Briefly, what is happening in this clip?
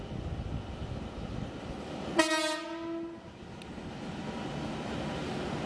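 Passenger train sounding a single-tone horn.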